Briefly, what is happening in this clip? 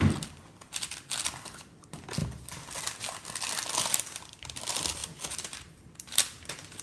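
Paper and cardboard packaging crinkling and rustling as a small puzzle box is opened, over quick plastic clicks of a 4x4 speed cube being turned.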